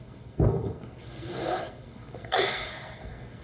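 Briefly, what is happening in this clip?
Towel being handled while drying a face, with the person's breath.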